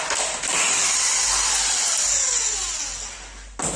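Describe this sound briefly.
Metabo electric impact wrench spinning a nut off a clamp bolt.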